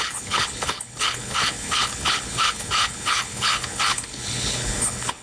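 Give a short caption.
Hands twisting and screwing the fan cap of an H4 LED headlight bulb into place on the back of a headlight housing.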